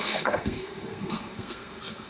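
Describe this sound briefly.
A pen drawing on paper.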